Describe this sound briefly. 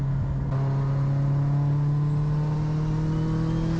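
Subaru WRX STI's turbocharged flat-four engine heard from inside the cabin while driving.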